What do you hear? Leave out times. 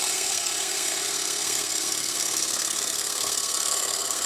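Freshly sharpened bowl gouge cutting the inside of a spinning wooden bowl on a lathe: a steady hiss of shavings peeling off, with the lathe running underneath.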